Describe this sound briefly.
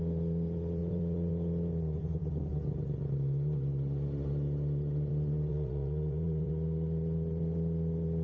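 Sport bike engine running at a steady cruise.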